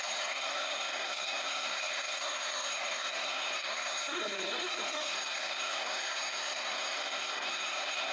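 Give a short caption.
Bagless canister vacuum cleaner running steadily: an even rush of air with a steady motor whine over it.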